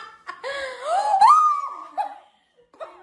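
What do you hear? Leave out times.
Laughter in a small room.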